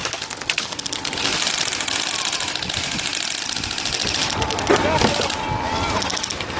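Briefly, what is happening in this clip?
Airsoft guns firing in rapid full-auto bursts, several at once, in nearly continuous rattling volleys.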